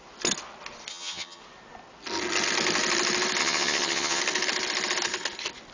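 Singer 201K electric sewing machine stitching fabric: a sharp click about half a second in, then about two seconds in the machine starts and runs at an even, rapid stitch rate for about three seconds before slowing and stopping.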